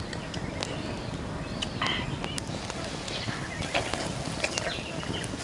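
Wood fire crackling under a whole fish roasting on a stick rack, with sharp pops scattered throughout. A brief high chirp is heard about two seconds in.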